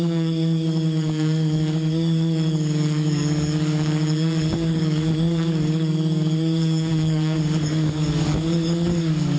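Quadcopter's electric motors and propellers, recorded from the onboard camera, droning steadily with small wavers in pitch as the motors correct. Gusts of wind buffet the microphone under the drone, strongest about halfway through and again near the end.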